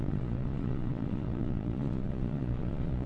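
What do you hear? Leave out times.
Cabin sound of a KiHa 75 diesel railcar running at about 70–75 km/h, heard from a seat directly above its Cummins NTA855-R1 diesel engine, with wheels rumbling on the rails.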